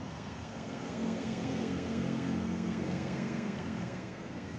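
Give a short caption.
A motor engine running.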